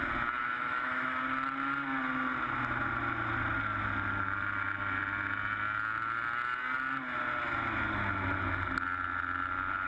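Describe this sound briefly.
A 125cc two-stroke TaG kart engine at race pace, its revs dropping under braking into corners and climbing again on the exits several times.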